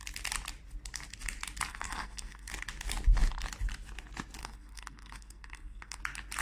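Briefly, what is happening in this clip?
Foil wrapper of a Pokémon card booster pack crinkling and tearing as it is ripped open by hand, in irregular crackles.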